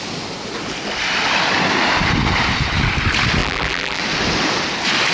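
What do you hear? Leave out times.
Small waves washing onto the shore.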